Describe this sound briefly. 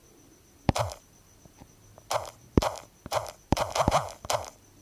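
Fingertip taps on a smartphone touchscreen while typing, heard through the phone's own microphone as short soft thumps and clicks.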